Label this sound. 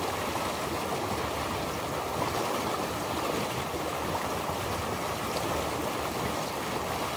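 stream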